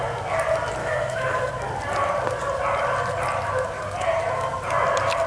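Beagles baying in a running chase on a rabbit's track, their cries coming about twice a second and overlapping.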